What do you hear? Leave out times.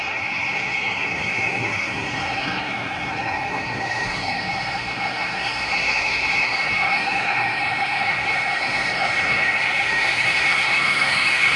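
McDonnell Douglas MD-83's rear-mounted Pratt & Whitney JT8D turbofans running at taxi power as the jet rolls past.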